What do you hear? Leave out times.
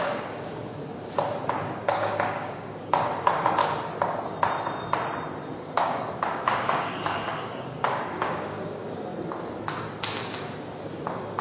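Chalk writing on a blackboard: irregular clusters of sharp taps and short scratches as each stroke goes down, with brief pauses between groups.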